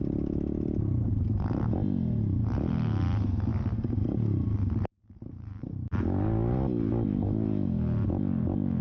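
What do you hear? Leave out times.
Pit bike's small single-cylinder four-stroke engine running under riding load, its pitch rising and falling with throttle and gear changes.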